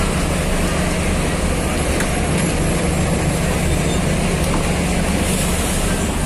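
Intercity bus engine idling with a steady low hum. A short loud sound comes right at the start, and a few faint clicks follow.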